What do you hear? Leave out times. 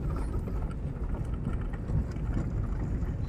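Steady low rumble of a car driving on an unpaved gravel road, heard from inside the cabin: tyre and road noise mixed with the engine.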